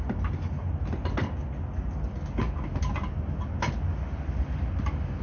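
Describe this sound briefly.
Plastic clicks and knocks from a handle-and-pre-filter head assembly being screwed by hand onto the threaded neck of a plastic DI resin vessel, at irregular intervals over a steady low hum.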